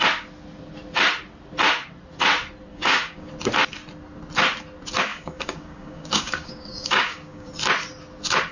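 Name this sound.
frying pan, knife chopping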